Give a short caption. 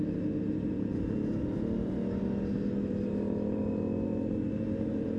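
Kawasaki Z900's inline-four engine heard from the rider's seat, pulling hard with its pitch sliding up and down as the bike accelerates.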